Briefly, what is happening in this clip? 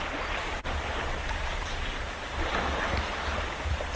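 Water splashing and trickling as African elephants drink at a waterhole, dipping their trunks into the water and drawing it up, over a steady low rumble.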